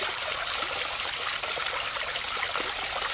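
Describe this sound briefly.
Water trickling in thin streams off a ledge and splashing into a pond, a steady hiss.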